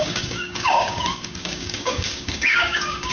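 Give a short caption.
Dog whining in three short high cries that slide down in pitch.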